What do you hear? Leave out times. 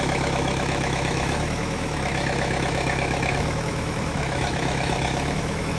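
Diesel engine of a LiuGong backhoe loader running as the machine works, its note stepping up and down several times as it takes load, with a few sharp knocks.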